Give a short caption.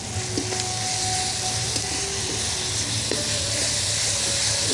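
Onion-tomato masala sizzling in oil in a metal kadai as ginger-garlic paste is added and stirred in with a perforated metal ladle. The sizzle grows a little louder, with a couple of sharp clicks of the ladle against the pan.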